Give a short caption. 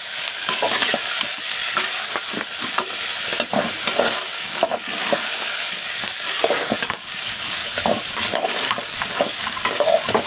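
Meat frying and sizzling in a pot over a wood fire while a metal spatula stirs it, scraping and clicking against the sides of the pot.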